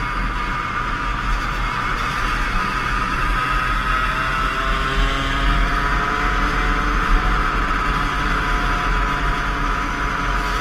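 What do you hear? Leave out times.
A 50 cc two-stroke motorbike engine held at high revs, with wind rumbling on the helmet-mounted camera.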